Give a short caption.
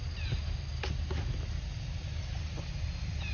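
Macaque biting and eating a ripe mango close up.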